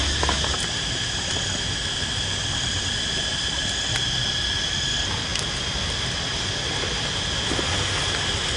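A steady, high-pitched chorus of insects, several tones sounding together without a break.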